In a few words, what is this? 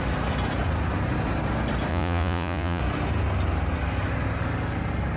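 ATV engine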